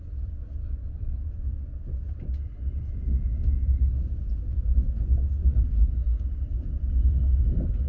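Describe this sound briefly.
Alfa Pendular electric tilting train running at speed, heard from inside the passenger car as a steady deep rumble that swells and eases, with indistinct voices in the background.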